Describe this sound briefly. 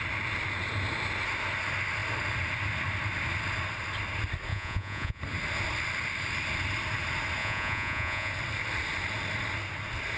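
Steady rushing wind on the microphone of a parasailer's body-mounted camera in flight behind the tow boat.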